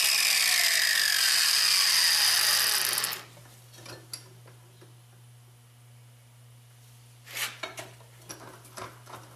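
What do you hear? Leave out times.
Handheld angle grinder with a grinding wheel sharpening the edge of a steel lawnmower blade clamped in a vise: a steady high whine that dips slightly each time the wheel bears on the metal.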